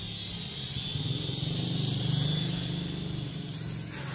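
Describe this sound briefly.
Small Chinese Mavic-lookalike toy quadcopter flying low, its motors and propellers buzzing with a steady high whine.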